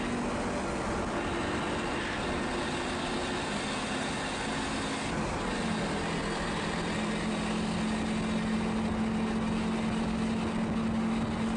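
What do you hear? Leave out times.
1984 Audi 4000 race car's engine running hard, heard from inside its bare, roll-caged cabin over a loud rushing noise.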